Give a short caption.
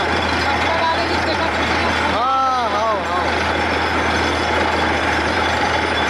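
Truck-mounted borewell drilling rig running steadily and loudly while it drills.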